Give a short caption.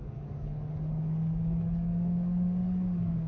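Peugeot 3008's 1.6 turbo petrol four-cylinder engine accelerating hard, heard from inside the cabin: its note climbs steadily in pitch and grows louder.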